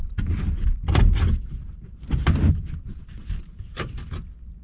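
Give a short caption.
Sheet-metal access panel of a Trane air handler being fitted back into place: scattered knocks, scrapes and rubbing of metal on metal.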